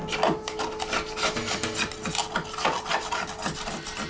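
A rag scrubbing the inside floor of a Kawasaki jet ski hull in quick, irregular rubbing strokes.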